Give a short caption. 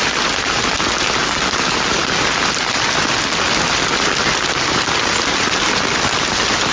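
Steady rain falling on a tent: a constant hiss with many sharp taps of single heavy drops, growing a little heavier in the latter part.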